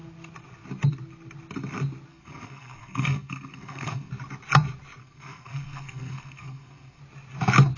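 Canoe on choppy sea: irregular splashes and knocks from paddle strokes and water against the hull, about one a second, growing busier and louder in the last two seconds.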